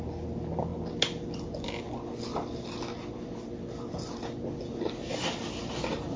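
A person chewing a mouthful of cheeseburger close to the microphone, with soft wet smacks and small clicks and one sharper click about a second in, over a faint steady hum.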